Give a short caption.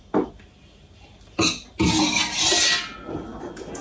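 Plastic food-storage containers and lids being handled on a kitchen counter: a few brief knocks and rustles with short quiet gaps between them.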